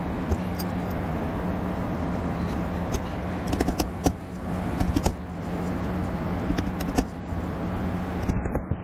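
Scattered sharp clicks and knocks as metal C-clips are pushed and tapped with a small hammer onto the steel rails of a car seat frame, a cluster of them about halfway through. A steady background hum underlies them.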